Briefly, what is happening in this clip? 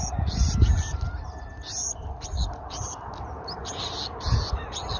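Black-throated sparrows feeding from a hand.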